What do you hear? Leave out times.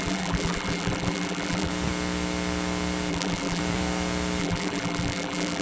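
Steady electrical hum and buzz, a stack of many steady tones.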